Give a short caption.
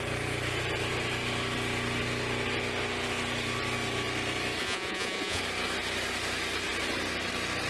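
Petrol engine of a swingblade sawmill running steadily at high speed, spinning the circular saw blade as the saw head travels along the rails.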